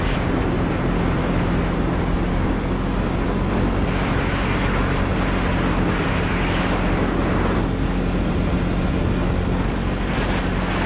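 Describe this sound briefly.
Polaris Sportsman ATV engine running at a steady pitch while riding along a trail.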